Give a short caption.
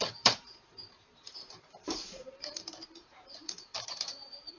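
Computer keyboard typing in short irregular bursts of key clicks, with a few sharper, louder clacks.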